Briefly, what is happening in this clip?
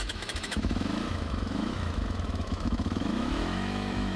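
Enduro motorcycle engine running hard as it is ridden over rocky ground, its revs rising and falling again and again.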